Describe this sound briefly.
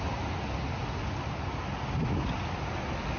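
Steady freeway traffic noise mixed with the low, steady running of heavy rotator tow trucks' diesel engines.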